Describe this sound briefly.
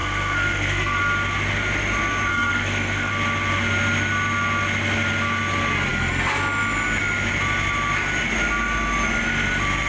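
Reversing alarm beeping steadily, alternating between two pitches, over the steady running of pneumatic-tyred road rollers' diesel engines as they compact fresh asphalt.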